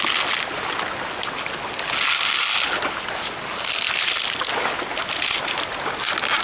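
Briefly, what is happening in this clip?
Coconut husk being levered off on a sharpened stake.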